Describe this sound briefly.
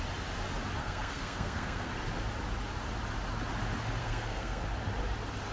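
Road traffic passing on a wet road.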